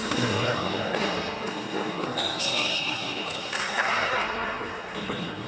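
Basketball bouncing on a sports-hall floor, with brief high squeaks of sneakers on the court as players run, echoing in the large hall.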